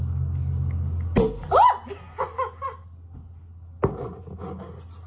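A Prosecco cork pops out of the bottle about a second in, followed at once by a woman's delighted squeal and laugh. A low steady hum runs underneath before the pop, and a single sharp knock comes about three and a half seconds in.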